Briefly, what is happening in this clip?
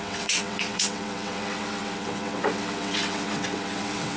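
Printed paper being folded and creased by hand into an envelope on a cutting mat: irregular taps, clicks and short paper rustles.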